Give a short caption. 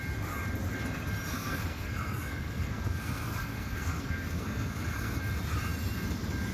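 Double-stack intermodal well cars of a slow freight train rolling past, wheels clattering over rail joints and crossing trackwork over a steady low rumble. A level-crossing bell rings steadily with it.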